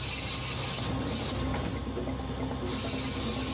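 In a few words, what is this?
fishing reel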